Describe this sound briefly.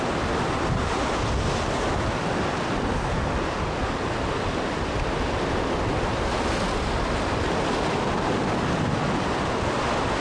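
Sea waves washing and breaking against rocks, a steady surf noise, with wind buffeting the microphone.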